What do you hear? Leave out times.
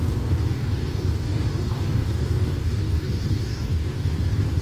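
Steady low rumble of a departing passenger train pulling away along the track.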